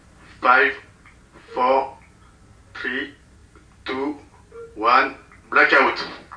Soundscapes > Indoors
Blackout Announcement – Saint-Nazaire Shipyard Field recording captured at the port of Saint-Nazaire, France, during the scheduled “blackout” at a cruise-ship construction site. Recorded on a Zoom H5 with the XY stereo capsule. Subtle reverb from the metal structures gives the voice a haunting, resonant quality. Use this sound for: industrial scenes, documentary moments, shipyard atmospheres, or any project needing the texture of a live announcement in a large acoustic space.